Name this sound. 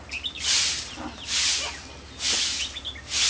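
broom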